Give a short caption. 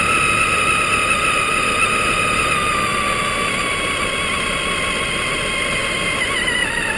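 Electric motor and gear drive of a Traxxas Summit RC truck whining as it drives, the pitch following its speed.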